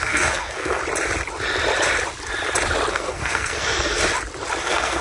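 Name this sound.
lapping water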